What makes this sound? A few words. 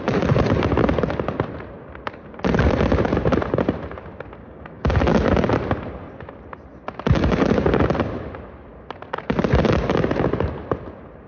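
fireworks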